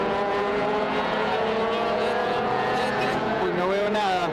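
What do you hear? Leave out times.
A motor vehicle's engine running steadily, its pitch climbing slowly over and over, as when it accelerates.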